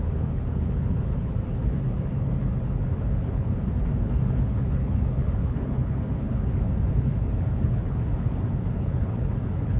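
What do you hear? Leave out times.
Car cabin noise.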